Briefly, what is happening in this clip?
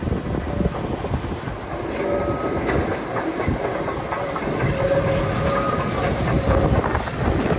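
Steam locomotive 34028 Eddystone, a rebuilt Southern Railway West Country class 4-6-2, passing with its train, the wheels clattering over the rail joints.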